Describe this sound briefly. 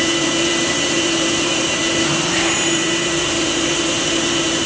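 CNC milling machine cutting a metal block with an end mill under coolant jets: a steady machining hum with a constant low tone from the spinning spindle and cut.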